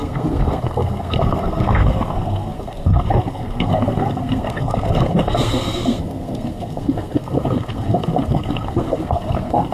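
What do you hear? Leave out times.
Scuba regulator breathing heard underwater through a camera housing.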